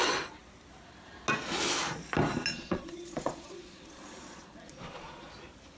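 Dishing up food: a metal serving spoon scraping and clinking in a stainless steel skillet, with a ceramic plate set down on the counter. There are two short scrapes and several sharp clinks, the loudest almost two and a half seconds in.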